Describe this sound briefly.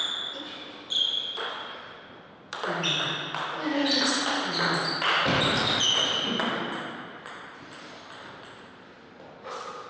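Plastic table tennis ball clicking off rackets and the table, each hit ringing briefly.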